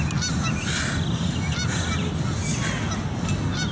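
Birds calling outdoors: many short arched calls, repeating irregularly, over a steady low hum.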